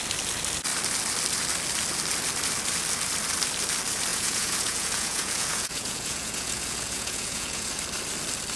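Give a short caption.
Steady rain falling and splashing on pavement and buildings, a dense hiss that shifts in level abruptly a few times.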